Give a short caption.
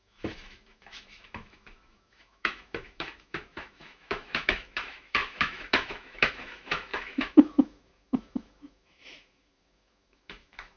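A small poodle pouncing and scuffling at a dead insect.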